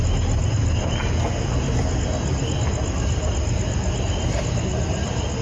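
Steady high trilling of night insects, with a low background rumble underneath.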